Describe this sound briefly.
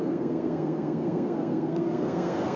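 Steady drone of jet aircraft in flight: dense rushing noise with a low hum.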